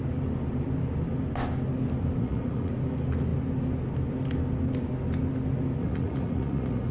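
Kitchen handling sounds over a steady low hum: one sharp knock about one and a half seconds in, then scattered light clicks and taps as a hand works an egg over a clear plastic container.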